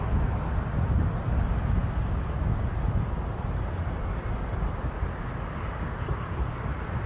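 Outdoor ambience: wind rumbling on the microphone, with a steady high-pitched chorus of insects in the background.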